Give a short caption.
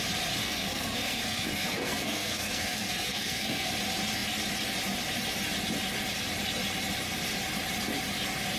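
Bathroom sink tap running steadily, a continuous watery hiss, while a face is being washed.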